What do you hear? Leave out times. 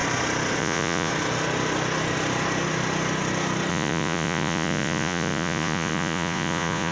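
Small diesel engine of a mobile concrete mixer running steadily, turning the mixing drum with a load of mix inside.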